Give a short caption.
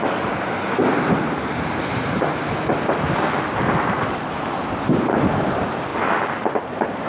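Distant firecrackers popping at irregular intervals, a dozen or more sharp bangs, some in quick pairs, over a steady background rumble.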